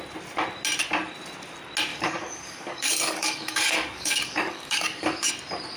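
Steel ladle scraping and knocking against a clay pot while diced potatoes and brinjal are stirred into the masala, in short irregular strokes about two a second.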